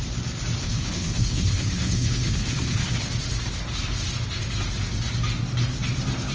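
Felt-tip marker scratching back and forth across paper in quick colouring strokes, with a low steady hum underneath.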